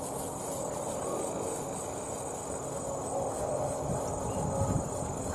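Hoofbeats of two ridden young racehorses trotting and cantering on grass: soft, uneven thuds that grow louder near the end. A steady high-pitched insect drone runs underneath.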